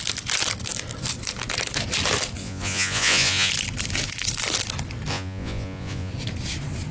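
Foil wrapper of a Magic: The Gathering Modern Horizons 2 draft booster pack crinkling and tearing as it is opened by hand, for about five seconds. Then come quieter, scattered rustles and clicks.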